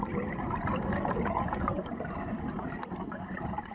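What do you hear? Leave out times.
Scuba diver breathing through a regulator underwater.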